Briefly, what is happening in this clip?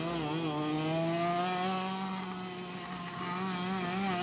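Several racing kart engines on a dirt oval, their pitch rising and falling over and over as they accelerate down the straights and back off into the turns, over a steady low drone.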